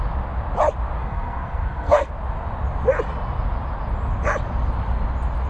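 A dog barking four times in short, separate barks, the second the loudest.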